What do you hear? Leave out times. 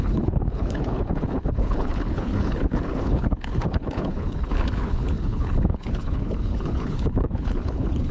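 Mountain bike riding fast down a dirt trail: steady wind rush on the microphone over the hum of the tyres rolling on dirt.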